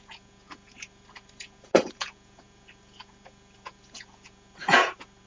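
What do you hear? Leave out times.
Close-miked eating: soft scattered chewing and mouth clicks.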